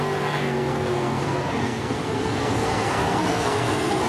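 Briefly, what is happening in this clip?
A field of crate late model race cars' V8 engines running hard on a dirt oval. The engine notes swell and fade as the cars pass through the turns, with no break.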